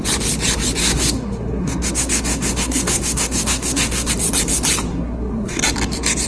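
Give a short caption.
A nail file rubbed back and forth across a fingernail in quick strokes.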